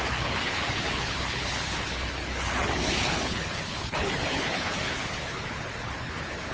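Steady rushing noise of wind and sea, with wind buffeting the microphone; it swells a little midway.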